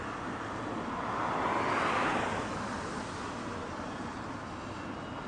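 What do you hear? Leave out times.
Distant double-stack freight trains rumbling steadily across the canyon bridges.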